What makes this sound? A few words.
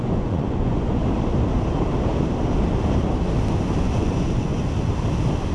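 wind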